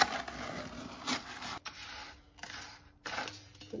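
Concrete mix scraped around the inside of a plastic bucket and tipped into a square steel tube: irregular gritty scraping in several bursts.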